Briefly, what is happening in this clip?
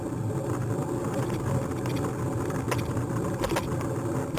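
Riding noise heard from a bike-mounted camera.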